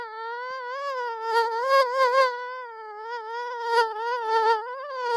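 Mosquito whining in flight: a high, buzzing wingbeat tone that wavers up and down in pitch and loudness, then cuts off suddenly about five seconds in.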